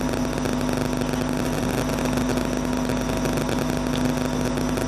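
Steady background hum and hiss, with one constant low tone and no other events.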